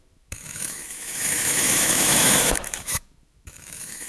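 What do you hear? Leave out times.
A thin blade slicing down through a block of moulded sand, slice after slice.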